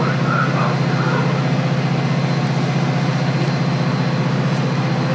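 Steady low rumble of trains at a station platform, where a freight train of covered hopper cars runs alongside a standing Metra bilevel commuter train.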